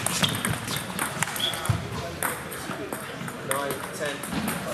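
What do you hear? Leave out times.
Table tennis balls clicking off bats and tables at several tables at once, scattered irregular clicks with short high pings, over a murmur of voices.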